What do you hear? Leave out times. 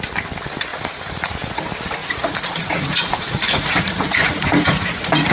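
Two horses walking on a dirt trail, hooves clip-clopping, with the harness and the wheeled log-loader trailer clattering behind them.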